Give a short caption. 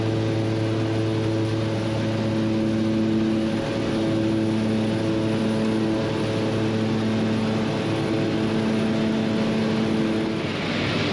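Float plane's propeller engine running loud and steady with a humming drone.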